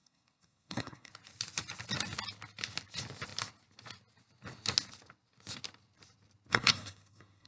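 A sheet of lined notebook paper rustling and crinkling as it is folded and handled. The sound comes in irregular bursts starting about half a second in.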